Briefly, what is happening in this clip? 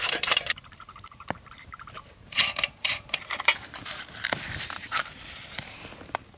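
Metal camp cookware being handled: irregular clinks and knocks of aluminium pots and lids, with rustling in between.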